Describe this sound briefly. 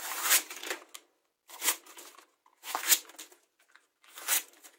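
A freshly sharpened knife slicing through sheets of magazine paper.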